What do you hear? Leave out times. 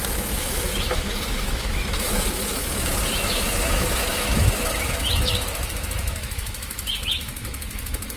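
Riding a bicycle.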